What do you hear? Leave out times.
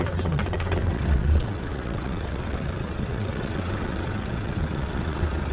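Four-wheel-drive's engine running at low speed as it crawls along a rutted dirt track.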